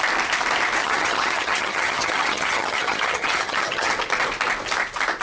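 Audience applauding at the end of a talk: many people clapping at once, dense and steady, thinning out near the end.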